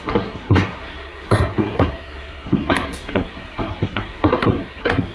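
Irregular light knocks and taps from handling: a mains hook-up cable being fed through a hole in a van's sheet-metal side panel, with the plastic hook-up socket housing knocking against the panel.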